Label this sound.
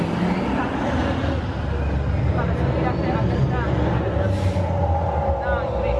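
roller coaster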